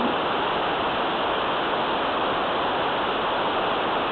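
Steady, even hiss of background recording noise with no other sound in it, after a short hesitant 'mm' from a man's voice at the very start.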